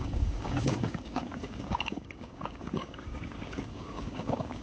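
People walking over a dry, rocky scrub path: footsteps crunching on stones and twigs, with brush scraping, broken by a few short grunts.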